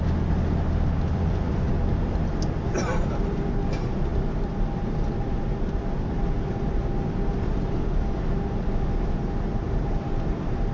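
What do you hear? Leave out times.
Steady engine drone and tyre and road noise inside the cab of a delivery truck driving at speed.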